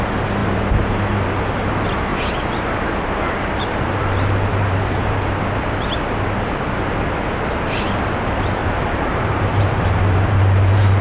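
Outdoor ambience through a trail camera's microphone: a steady hiss with a low hum that swells and fades, and two short high bird calls, about two and a half seconds in and again about eight seconds in.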